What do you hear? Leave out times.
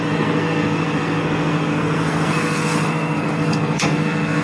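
Docked ship's engine idling with a steady low drone.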